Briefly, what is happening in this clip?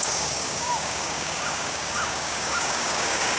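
Ocean surf breaking and washing up the beach, a steady hiss of noise.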